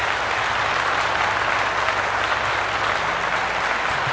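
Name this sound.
applause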